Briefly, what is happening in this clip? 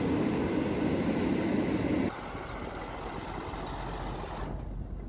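Caterpillar excavator's diesel engine running hard with a steady drone while it digs dry dirt.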